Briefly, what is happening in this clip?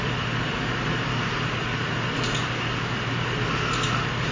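A steady low hum of room noise, with faint soft rustles and a few small clicks as a metal darning needle and yarn are worked back and forth through knitted fabric to weave in a yarn end.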